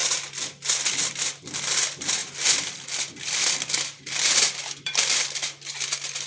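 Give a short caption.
Aluminium foil crinkling in irregular bursts as hands press and fold it down around the rim of a dish to seal it as a cover.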